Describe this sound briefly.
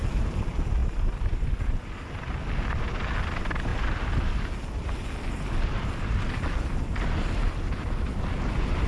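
Wind rushing over the microphone of a camera on a mountain bike riding down dirt singletrack, mixed with the bike's rumble and rattle over bumps in the trail.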